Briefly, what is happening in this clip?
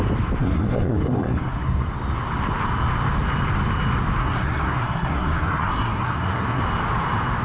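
Steady outdoor noise of wind on the microphone and distant traffic.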